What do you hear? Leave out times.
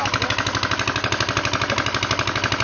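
Small engine idling steadily, an even rapid chugging that does not change.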